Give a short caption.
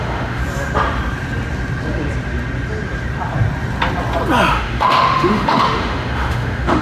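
Iron weight plates being loaded onto a leg press sled, with a series of sharp metal clanks.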